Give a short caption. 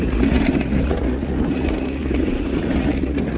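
Mountain bike riding fast down a dirt trail: continuous tyre roar on loose ground with the chain and frame rattling over roots and bumps, and the rear freehub buzzing as the bike coasts.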